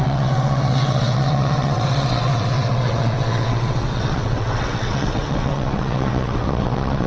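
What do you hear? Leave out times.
An ALCO diesel locomotive passing at speed.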